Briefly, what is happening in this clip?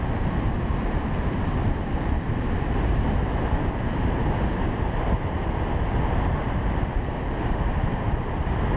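Wind buffeting the microphone of a bike-mounted GoPro Hero 3 riding fast downhill: a loud, steady rushing rumble, with tyre noise on asphalt.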